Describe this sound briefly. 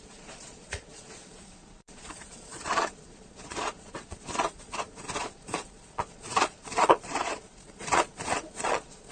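Kitchen knife cutting raw meat on a wooden cutting board.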